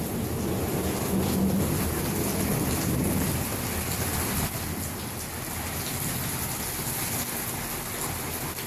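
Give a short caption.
Heavy rain pouring down and splashing into a flooded patio's standing water.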